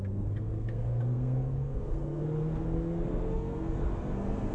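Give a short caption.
Inside a 2013 Mini Cooper Convertible on the move: low road and wind rumble.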